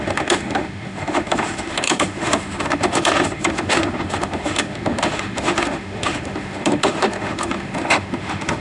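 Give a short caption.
Irregular light clicks and taps of fingers handling an inkjet printer's plastic chassis, flat ribbon cable and wiring plugs, over a faint steady hum.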